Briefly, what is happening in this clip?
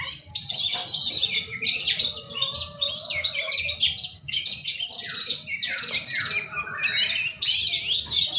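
Caged long-tailed shrikes (cendet) singing in a head-to-head contest test.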